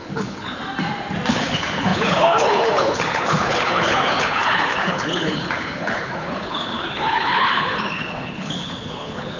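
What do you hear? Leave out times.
Live floorball play in a large sports hall: sticks clacking on the plastic ball and floor, with players calling out and the hall's echo.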